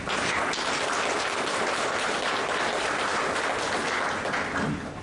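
Audience applauding: many hands clapping in a dense patter that starts right away and tapers off after about four and a half seconds.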